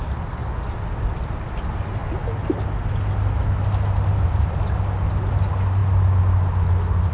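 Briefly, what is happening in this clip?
River current rushing and gurgling steadily.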